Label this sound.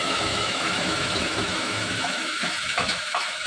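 sizzling food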